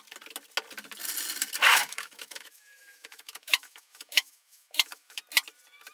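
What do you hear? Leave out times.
Hands-on work hanging a ceiling drywall sheet on a drywall lift: rough scraping and rustling, with one louder burst.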